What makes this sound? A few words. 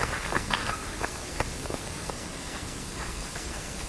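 ambience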